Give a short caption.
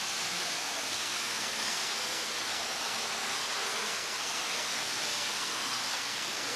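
Steady rushing hiss of indoor room ambience, with faint distant voices now and then.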